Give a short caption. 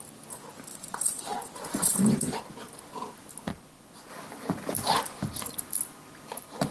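Golden retriever gnawing a hard black rubber Goughnuts Maxx ring toy.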